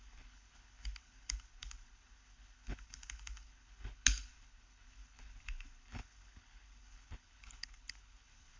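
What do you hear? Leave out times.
Computer keyboard keystrokes and mouse clicks: scattered single sharp taps and a few quick runs of keystrokes.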